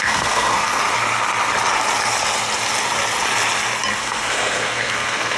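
Beef chunks with onions and olive oil sizzling in an enamelled pot while a spatula stirs them. Two sharp clinks stand out, one about a third of half a second in and one about three and a half seconds in.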